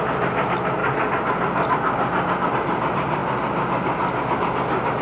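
Norfolk & Western 611, a J-class 4-8-4 steam locomotive, working upgrade with a steady exhaust.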